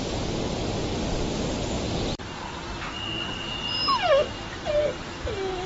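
Steady rushing background noise that cuts off abruptly about two seconds in, followed by puppies whimpering: several short whines that fall in pitch, heard from about three and a half seconds in.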